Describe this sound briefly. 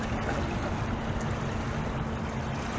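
A boat's engine droning steadily, with two low steady hum tones, over a broad background wash of water and city noise.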